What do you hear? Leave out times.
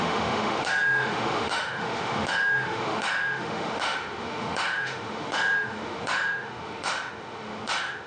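Blacksmith's hand hammer striking hot iron on a steel anvil, forging an axe.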